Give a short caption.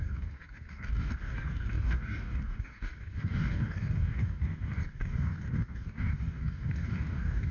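Wind buffeting the microphone of an action camera on a fast snowboard run, a heavy rumble that surges and dips with the turns. Under it the snowboard scrapes and hisses over packed snow, with occasional sharp clicks.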